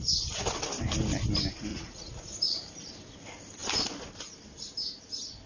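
Falcon on its block perch flapping its wings in bursts, loudest about a second in and again around four seconds.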